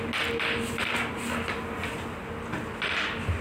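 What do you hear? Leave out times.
Spatula stirring a heavy mass of boiled noodles in a metal kadhai: a few faint scrapes and soft knocks over a faint steady hum.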